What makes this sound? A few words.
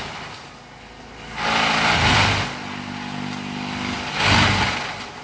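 brush mulcher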